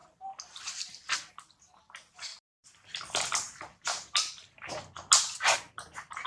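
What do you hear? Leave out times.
Long-tailed macaques' wet mouth sounds, chewing and smacking.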